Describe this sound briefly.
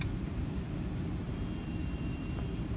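Cabin noise of a Boeing 757-200 on final approach, heard from a seat over the wing: the turbofan engines and the rushing air give a steady rumble with a faint high whine.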